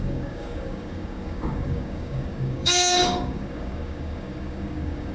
Sound effects > Other mechanisms, engines, machines
Elevator ride with doors closing, elevator moving, and the doors opening on arrival to desired floor. Recorded at Holiday Inn in Niagara Falls, NY.